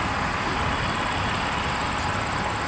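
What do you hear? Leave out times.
Steady high-pitched insect chorus.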